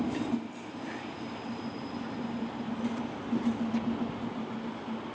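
Freightliner Class 70 diesel-electric freight locomotive passing with its container wagons: a steady low drone from the locomotive, with a few sharp clicks from the wheels over the track about half a second in and again around two and a half and three and a half seconds in.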